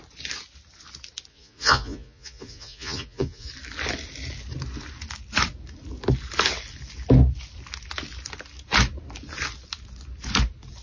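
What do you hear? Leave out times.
Handful of glue slime being kneaded and stretched, giving off irregular sticky pops, crackles and tearing snaps, with one louder pop late on.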